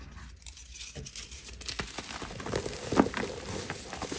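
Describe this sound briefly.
Moulded gym chalk blocks being squeezed and crushed by hand, crunching and crumbling into powder in irregular bouts, with sharp cracks now and then and short pauses between squeezes.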